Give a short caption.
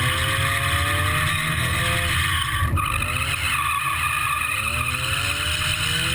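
Mazda MX-5 Miata's four-cylinder engine revving up in three long rising pulls while the car drifts, with tyres skidding on the tarmac.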